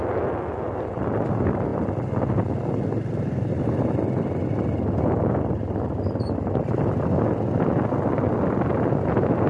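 Steady rushing wind buffeting the microphone of a camera carried along a road on a moving vehicle, with the vehicle's running noise underneath.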